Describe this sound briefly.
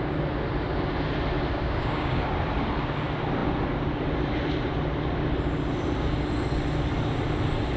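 Pacific National G class and BL class diesel-electric locomotives G540 and BL33 hauling a loaded grain train toward the listener, their engines running as a steady, loud drone with a low hum.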